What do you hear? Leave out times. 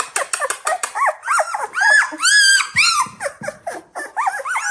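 A litter of 16-day-old chocolate Labrador retriever puppies yipping and squeaking as they play together: many short, high calls.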